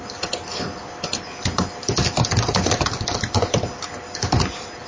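Typing on a computer keyboard: a quick run of key clicks starting about one and a half seconds in and lasting about three seconds, with a few lighter taps before it.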